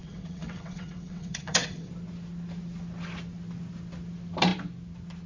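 Two sharp clicks about three seconds apart, a chopstick knocking against a bonsai pot as it is worked through the fresh soil to settle it around the roots and drive out air pockets, over a steady low hum.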